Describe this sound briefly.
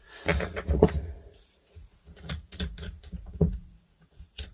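Metal plates and the orange plastic crankcase of a Husqvarna 240 chainsaw being handled and pried at with gloved hands.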